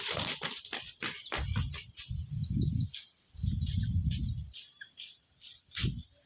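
Birds chirping in many short, high-pitched notes, densest in the first two seconds and thinning out later, over bursts of low rumble in the first five seconds.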